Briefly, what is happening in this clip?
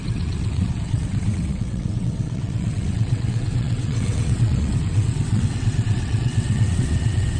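Chevy V8 with a Killshot throttle-body fuel injection idling steadily on an engine run stand, its ignition timing set at about 15 degrees before top dead center.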